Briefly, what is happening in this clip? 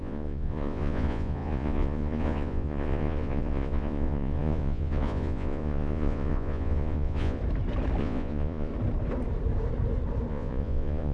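Mountain bike riding fast down dirt singletrack: steady wind rush over the camera microphone and tyres running on dirt, with the bike rattling and sharp knocks from bumps in the trail.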